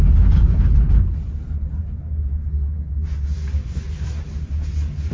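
Cable car cabin descending: a steady low rumble and hum, loudest for the first second or so.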